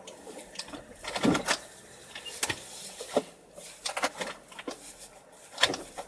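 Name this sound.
handling noise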